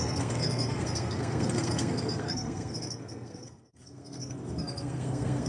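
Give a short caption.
Volvo bus running on the road: a steady low drone with faint high squeaks.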